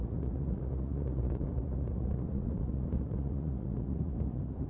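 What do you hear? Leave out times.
Steady low roar of Space Shuttle Discovery's rocket exhaust during ascent, from the solid rocket boosters and three main engines firing together.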